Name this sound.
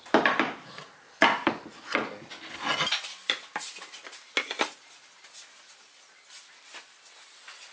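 wooden boards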